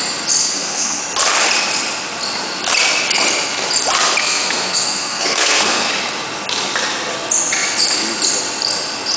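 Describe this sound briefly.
Badminton rally.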